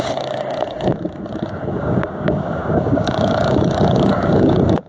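Wind buffeting the microphone over choppy lake water, a gusty rumble with a few sharp clicks. The sound cuts off suddenly near the end.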